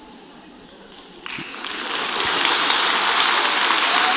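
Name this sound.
applause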